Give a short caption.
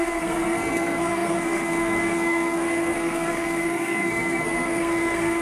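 D51Y-1000 ring rolling machine running: a loud, steady machine drone with a constant whine.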